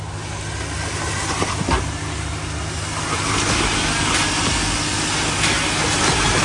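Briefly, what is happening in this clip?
Off-road 4x4's engine running steadily at low revs as it crawls over rocks.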